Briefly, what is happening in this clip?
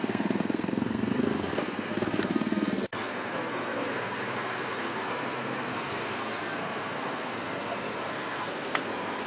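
Road traffic: car engines and tyres on the road.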